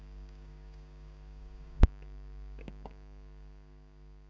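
Outro of a hip-hop beat: a held low drone of steady tones that fades out near the end, with one sharp click about two seconds in and two faint clicks about a second later.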